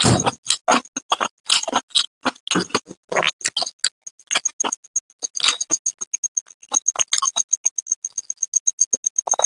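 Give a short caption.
Eating sounds: irregular soft clicks and smacks of chewing with the mouth and fingers tearing luchi, puffed fried bread.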